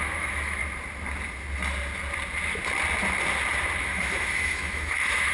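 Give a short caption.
Ice hockey play: skates scraping and carving the ice.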